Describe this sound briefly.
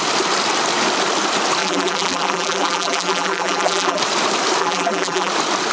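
Mountain stream rushing and splashing over boulders in small cascades: a steady, unbroken roar of running water.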